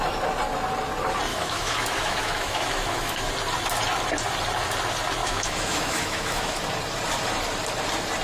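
Hot oil sizzling around semolina gulab jamun dough balls as they deep-fry: a steady hiss with scattered small pops and crackles.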